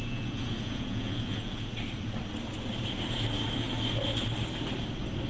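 Steady low drone of a ship's machinery mixed with rushing wind and sea noise, heard aboard a vessel ploughing through heavy storm waves.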